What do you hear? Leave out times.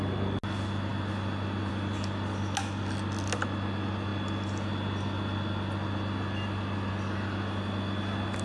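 Steady low machine hum with a faint high whine throughout. Over it, a clear plastic blister pack and sensor cassette crackle and click as they are handled.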